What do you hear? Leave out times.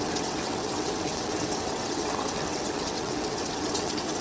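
Steady rain falling outside a screened window, with scattered sharp drip ticks over a constant low hum.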